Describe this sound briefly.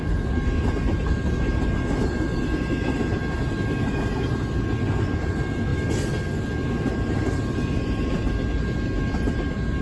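Double-stack intermodal container cars of a freight train rolling past close by: a steady rumble of steel wheels on the rails that does not let up.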